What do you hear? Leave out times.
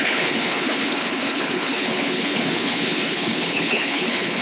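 E-rickshaw rim roll-forming machine running with a loud, steady whirring hiss, broken by a couple of sharp metallic knocks.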